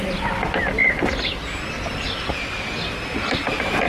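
Outdoor garden background: a few short bird chirps over a low steady hum, with scattered sharp clicks and knocks.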